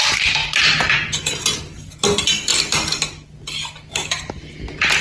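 Light clicks and clinks of kitchen utensils and dishes being handled on a counter: a quick run of sharp taps through the first three seconds and another near the end.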